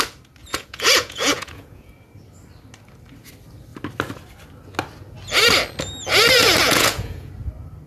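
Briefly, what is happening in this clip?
Power screwdriver driving screws into an angle grinder's gear housing in a series of short bursts, its motor whine rising and falling in pitch with each burst.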